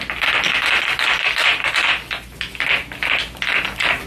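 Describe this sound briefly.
A wooden wood-therapy (maderotherapy) roller rolled quickly back and forth over the body, its wooden segments clacking in a dense run of clicks in rapid strokes.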